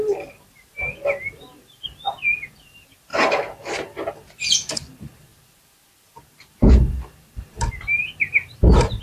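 Oriental magpie-robin (kacer) singing in a cage: bursts of varied chirps and short gliding whistles separated by brief gaps, with a pause of about a second just past the middle and loud, rough bursts near the end.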